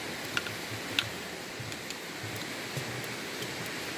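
Steady rushing of a stream below a wooden-plank suspension bridge, with a few scattered light ticks of a dog's claws and footsteps on the planks.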